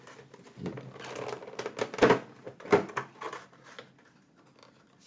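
Hands unpacking a display of Pokémon mini tins: packaging rustles and crinkles, with a series of sharp clicks and knocks, the loudest two in the middle. It dies down to faint handling near the end.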